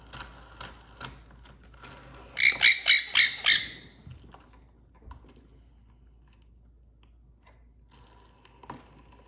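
Nanday conure giving a quick run of about six harsh squawks, a little over a second long, about two and a half seconds in. A few light clicks come before and after.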